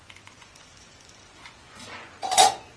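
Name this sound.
object handling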